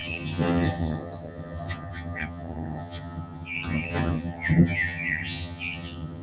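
Birds chirping in short runs of quick, stepped notes, over sharp clicks of a crow's beak pecking grain off a concrete floor. A few low thumps, the loudest about four and a half seconds in.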